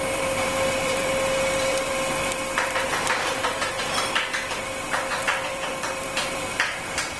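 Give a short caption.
Pipe-welding machinery running with a steady hum and a constant tone.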